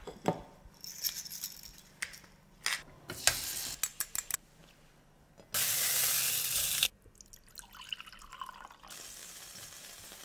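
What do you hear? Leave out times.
Kitchen sounds of a steak being prepared, edited in quick succession.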